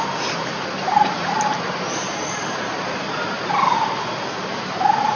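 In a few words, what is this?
animal call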